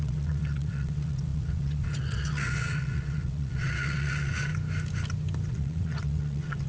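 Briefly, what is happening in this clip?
A man chewing a mouthful of a McDonald's breakfast burrito, with faint wet clicks over a steady low hum inside a car.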